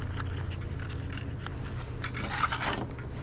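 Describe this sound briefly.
Small plastic clicks, rattles and scrapes of a Stihl HS56 hedge trimmer's orange starter cover and recoil pulley being handled as a new pull rope is threaded through.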